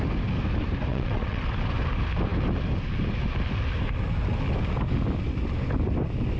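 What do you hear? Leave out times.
Steady wind noise buffeting the microphone of a camera on a moving mountain bike, with a dense crackle and rattle beneath it from the tyres and bike on the rocky dirt trail.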